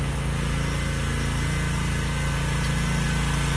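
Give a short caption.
The Kawasaki FS481V V-twin engine of an Exmark Turf Tracer hydro walk-behind mower running steadily as the mower is driven up close, growing louder.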